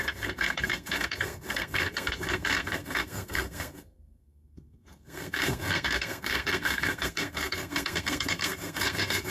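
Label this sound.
handsaw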